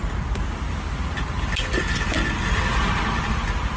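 Relighting a tobacco pipe with a lighter: one sharp lighter click a little under two seconds in, then a faint hiss for about a second and a half as the flame is drawn into the bowl.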